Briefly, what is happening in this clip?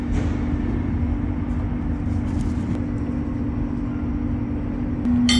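A steady low machine hum runs throughout.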